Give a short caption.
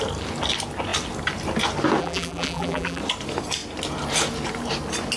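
Close-up mukbang eating sounds of a person chewing beef crispy pata: many irregular sharp clicks and mouth noises over a steady low hum.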